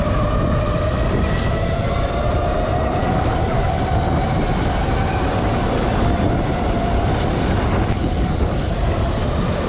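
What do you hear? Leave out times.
Electric go-kart's motor whining, its pitch rising and falling as the kart speeds up and slows through the corners, over a steady rushing noise.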